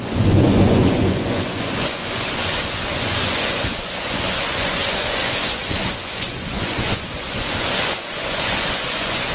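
Thunder rumbling for about two seconds at the start, loudest about half a second in, over the steady hiss of heavy rain and wind.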